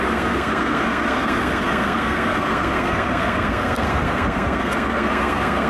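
GWR Class 43 HST power car's MTU diesel engine running with a steady drone as the train moves through the station.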